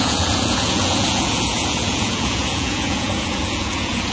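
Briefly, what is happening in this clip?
Steady rushing of flowing water, an even unbroken wash of noise with no separate splashes.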